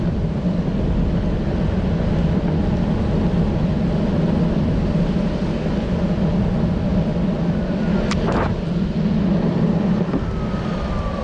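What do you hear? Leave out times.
Electric longboard rolling over asphalt: a steady, even rumble of the wheels on the pavement.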